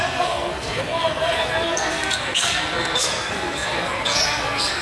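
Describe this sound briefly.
A basketball bouncing on a hardwood gym floor, with many sharp knocks scattered among the talk of spectators, all echoing in a large gymnasium.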